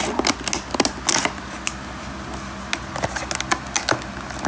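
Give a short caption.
Hands handling and opening a small cardboard product box, the dimmer's packaging.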